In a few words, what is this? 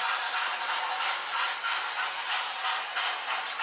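model train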